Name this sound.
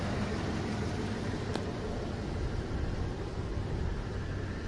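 truck engine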